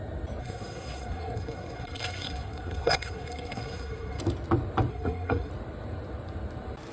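Wooden spoon stirring water with meat and whole spices in a steel stock pot: liquid sloshing and dripping, with one sharp knock about two and a half seconds in and a few lighter taps a little later.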